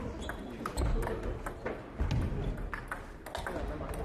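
Table tennis rally: a celluloid-type ping-pong ball struck back and forth, sharp irregular clicks of ball on paddles and table, echoing in a large gym hall. A couple of low thuds sound about a second and two seconds in.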